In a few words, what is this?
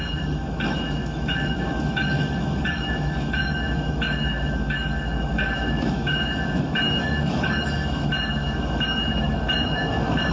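crossing bell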